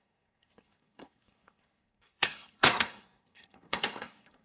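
Metal tool clicking and knocking against the aluminium case of a 4R70W automatic transmission while the low reverse servo is pried out of its bore: a few light clicks, then three sharper knocks in the second half.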